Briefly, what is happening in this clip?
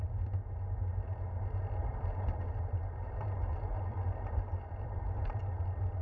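Wind buffeting the microphone of a handlebar-mounted GoPro on a moving bicycle, a steady low rumble, with tyre noise on the trail and bridge deck and scattered sharp clicks and light clatter.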